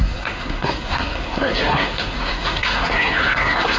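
Street hockey play on an asphalt court: scattered sharp knocks and clacks of sticks and ball, with players' running steps. Voices call out from the players and crowd, with one drawn-out shout near the end.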